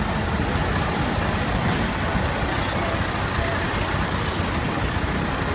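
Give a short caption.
Parked aerial ladder fire truck's diesel engine idling, a steady low running noise with street traffic behind it.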